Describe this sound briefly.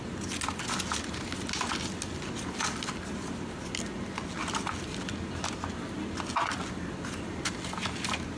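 Paper flower embellishments being rummaged through in a clear plastic box: faint crinkling and rustling with scattered light clicks and taps.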